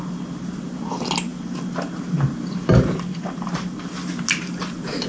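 A man sipping from a metal cup and then chewing a mouthful of sub sandwich, with scattered small mouth clicks. About two and a half seconds in comes one sharp knock as the cup is set down on the table. A faint steady hum runs underneath.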